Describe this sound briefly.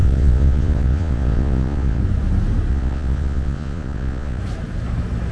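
City street traffic: a steady low rumble of vehicle engines.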